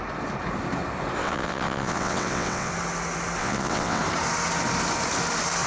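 HP PageWide Color Flow E77650 printer running and feeding printed sheets out to the output tray. It gives a steady mechanical hum with paper hiss that grows near the end, and no squeak, now that its paper exit actuator has been realigned.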